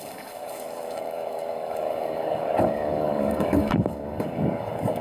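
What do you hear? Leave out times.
Tohatsu outboard motor running steadily on an approaching dinghy, growing louder as it comes closer, with water lapping at the hull.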